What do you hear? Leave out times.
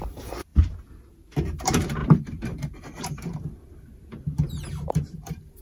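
Scattered clicks and knocks of handling, with a hand gripping and turning a recessed latch handle on a storage compartment door.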